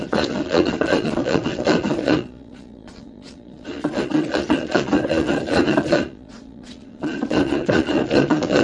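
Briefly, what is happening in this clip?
A stone metate and its stone roller grinding wet, boiled tomato, chile, onion, garlic and cilantro into salsa: stone rasping over stone in rapid back-and-forth strokes.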